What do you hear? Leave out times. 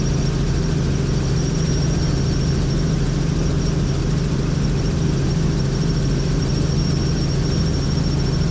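Helicopter in flight: a steady, unbroken drone of rotor and engine.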